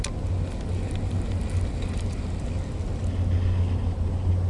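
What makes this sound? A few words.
fishing cast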